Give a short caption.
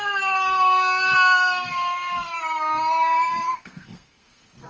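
A cat yowling in two long, drawn-out calls at a nearly steady pitch.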